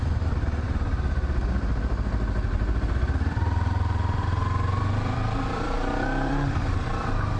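Kawasaki Ninja 250R parallel-twin engine running while under way. Through the middle the engine note climbs steadily as the bike accelerates, then falls away about a second before the end.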